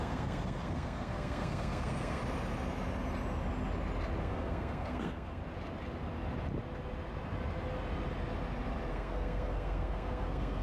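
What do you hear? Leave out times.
Diesel freight locomotive engine rumbling low and steady as the train approaches, mixed with passing road traffic.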